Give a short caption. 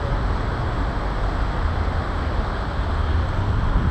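Steady city street traffic noise, a continuous low rumble of passing road vehicles.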